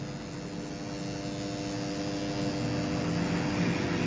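Steady hum with several held tones over a faint hiss, slowly growing louder.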